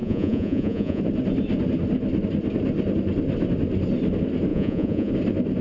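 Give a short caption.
Footplate noise of LNER K4 No. 61994, a Gresley three-cylinder 2-6-0 steam locomotive, working uphill: a steady, loud low rumble.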